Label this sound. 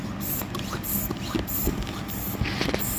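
balloon pump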